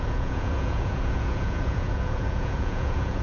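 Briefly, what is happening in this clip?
Semi truck cruising at steady speed on a highway: a constant low drone of engine and road noise with a steady hum over it.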